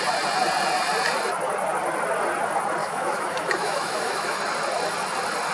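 Steady, even urban background noise with no distinct events, the low hum of distant city traffic.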